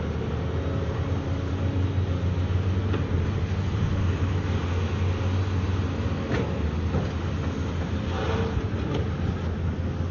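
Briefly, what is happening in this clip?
Diesel engines of two Caterpillar hydraulic excavators (a Cat 336 and a Cat 345) running steadily under load while digging and swinging, with a wavering hydraulic whine over the engine hum.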